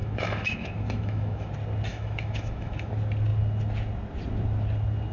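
Pickleball play: several sharp pops of paddles hitting the plastic ball and the ball bouncing on the court, irregularly spaced, the loudest about half a second in, over a steady low hum.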